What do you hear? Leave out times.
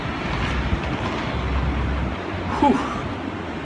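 Seba FR1 inline skates' 80 mm wheels rolling over smooth concrete: a steady rumbling hiss as the skater glides.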